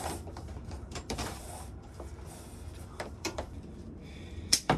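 Handling noises of electrical cable being pulled and worked against wooden wall studs: scraping and rustling with scattered small clicks, and two sharp clicks near the end.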